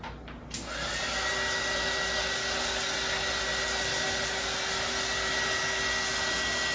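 Embossing heat gun switched on with a click about half a second in, its fan spinning up with a short rising whine and then running steadily with an even, high whistle over a rush of air, drying acrylic paint.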